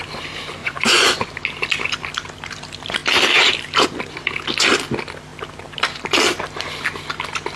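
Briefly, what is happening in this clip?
Close-miked biting, tearing and chewing on a braised pig's trotter, in irregular bursts.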